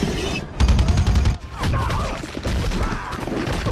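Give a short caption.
Battle scene from a war film: rapid gunfire, many shots in close succession, over a low rumble that swells now and then.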